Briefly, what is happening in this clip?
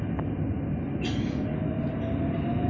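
Metro train pulling away from the station and accelerating, heard from inside the carriage: the traction motor whine rises in pitch while the wheel and running noise steadily grows louder.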